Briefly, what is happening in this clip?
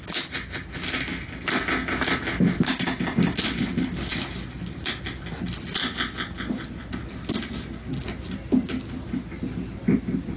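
Hands squeezing and kneading a large batch of thick slime.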